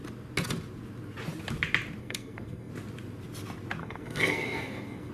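Plastic clicks and knocks from a Miele vacuum cleaner's plastic body and top cover being handled and pressed while it is fitted back on, with a brief louder rustle about four and a half seconds in.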